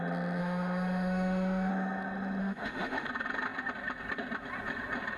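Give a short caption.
Onboard Mr. RC Sound V4.1 sound system playing a simulated P-51 Mustang engine start through the model's external speakers.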